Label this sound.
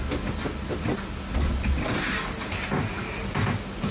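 handling noise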